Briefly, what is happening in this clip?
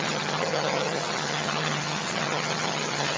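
Steady rain falling on tarpaulin-covered and corrugated-sheet roofs, an even hiss.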